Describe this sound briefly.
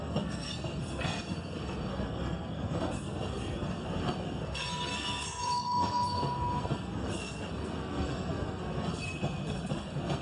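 Herzog ballast hopper cars rolling past on steel rails: a steady rumble with scattered wheel clicks.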